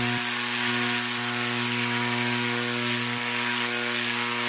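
Cordless electric string trimmer running at full speed off the ground: a steady motor hum with the hiss of the spinning head over it.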